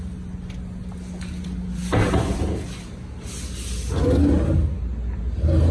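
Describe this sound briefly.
Kitchen cabinet doors and drawers being handled.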